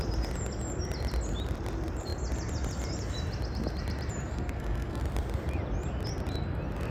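Small birds singing: short high chirps and a quick run of repeated notes, over a steady low rumble.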